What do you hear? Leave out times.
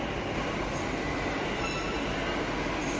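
Metro trains in an underground station: the steady rumble of steel wheels on track, echoing, with a faint intermittent wheel squeal.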